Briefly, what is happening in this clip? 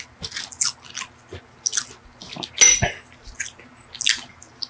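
Close-miked chewing of a crisp sugar cone.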